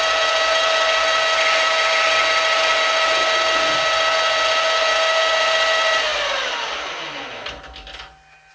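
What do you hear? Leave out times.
Small metal lathe running.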